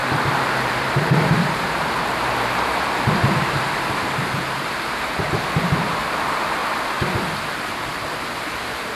Under the highway next to the firth of the Bilina river.
Severozápad, Česko, 8 July, ~18:00